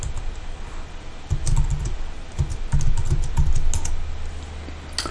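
Computer keyboard typing: irregular runs of key clicks as code is entered, with short pauses between bursts.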